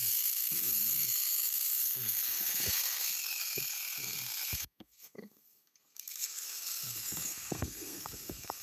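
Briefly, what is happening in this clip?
Battery-powered Thomas & Friends toy trains running on plastic track: a steady high whirring hiss of small motors and gears.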